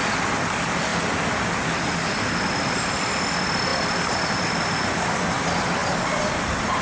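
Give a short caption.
Steady outdoor ambience: a continuous high-pitched insect drone.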